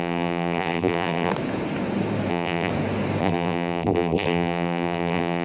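Scattered taps and rustles from handling a cardboard tissue box lined with tissue paper, with two sharp knocks close together about three and a half seconds in, and a faint high squeak near the end.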